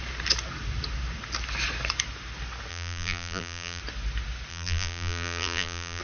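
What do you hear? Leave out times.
A person chewing a bite of soft-baked peanut butter oat cookie.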